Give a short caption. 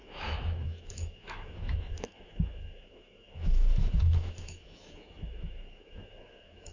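Sparse computer mouse clicks and an occasional key press, with soft low thuds.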